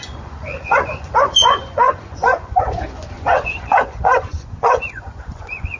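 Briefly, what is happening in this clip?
Working kelpie barking repeatedly while pushing sheep through steel yards.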